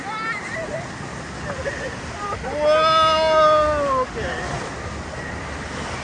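Whitewater river rapids rushing around a ride raft. About two and a half seconds in, a rider lets out one long held shout lasting about a second and a half.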